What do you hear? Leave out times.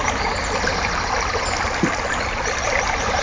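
Brook water running and trickling steadily over stones.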